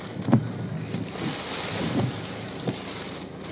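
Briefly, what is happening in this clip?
Wind-driven sleet and snow falling in a gusty wind: a steady hiss that swells and eases with the gusts, with frequent short low thumps throughout.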